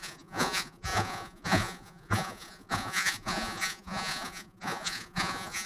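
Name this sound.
rice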